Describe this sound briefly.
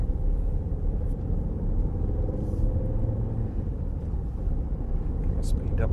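Steady road and engine rumble inside a moving car's cabin.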